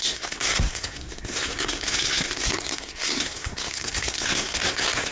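A plastic bag of cardboard punch-out sheets crinkling and rustling as it is handled and opened, with a single knock about a second in.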